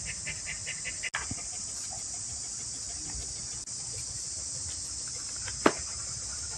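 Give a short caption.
Insects chirping and buzzing.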